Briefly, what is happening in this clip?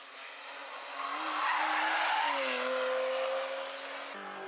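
Rally cars driven flat out through a hairpin bend one after another, their engines revving up and down with gear changes, with tyres squealing as they slide.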